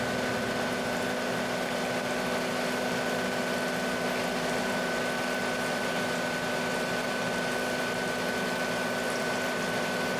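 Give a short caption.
CNC milling machine cutting a workpiece under flood coolant: a steady whine from the spinning spindle and cutter over the hiss and splash of coolant.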